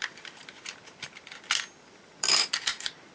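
Scattered sharp plastic clicks and rattles from a cordless drill's battery pack being taken apart by hand, as its retaining clips and springs are pulled out of the cell holder. The loudest clicks come in a quick cluster about three quarters of the way through.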